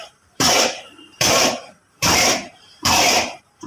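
A long metal stirrer scraping round a large metal kadhai full of thick, hot lac mixed with khurand abrasive grit, in regular strokes about every 0.8 s, each starting sharply and dying away. This is the long hand-mixing of the lac and abrasive for a lac grinding wheel, the mix now smooth like chocolate.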